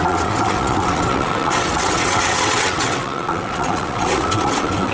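A2-class tram running past close by, with a low rumble, a steady high whine, and a scatter of metallic clicks from its wheels crossing the rail junction about one and a half seconds in and again near the end.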